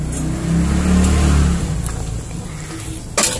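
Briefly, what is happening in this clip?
Metal spatula stirring and scraping bacon, mushrooms and creamed corn in a frying pan over a low sizzle.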